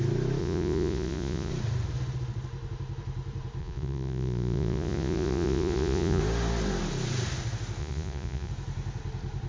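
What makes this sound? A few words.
UTV engine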